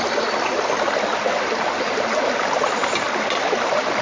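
Creek water flowing steadily, with a couple of faint clicks.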